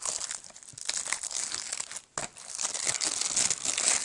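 Plastic shrink-wrap on a Blu-ray case crinkling and tearing as it is worked off by hand. There is a short break a little past halfway, and after it the crinkling is louder.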